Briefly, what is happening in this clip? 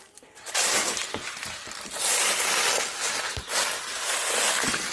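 Close rustling and crunching in uneven swells with a few sharp clicks, like dry leaf litter and bedding being stepped on and disturbed.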